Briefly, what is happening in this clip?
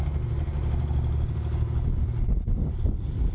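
John Deere 4240S tractor's turbocharged six-cylinder diesel running at high revs under full pulling load, dragging a weight sled.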